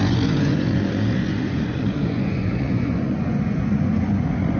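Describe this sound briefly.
Racing go-karts' small engines buzzing as they lap a dirt oval.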